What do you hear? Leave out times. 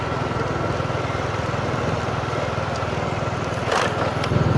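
Wind rumbling on the microphone of a camera carried on a motorbike riding fast, over the bike's engine and road noise.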